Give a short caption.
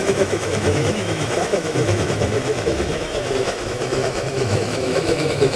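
GE Superadio AM receiver tuned to 1700 kHz, playing a weak long-distance station (KVNS, Brownsville, Texas): faint talk buried in steady static and hiss, with whistling tones that slide up and down.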